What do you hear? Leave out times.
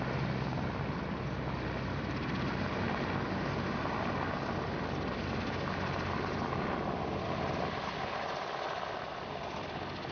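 MCH-101 (AgustaWestland AW101) three-engine helicopter making a rolling takeoff, its engines and rotor running steadily as it runs along the runway and lifts off.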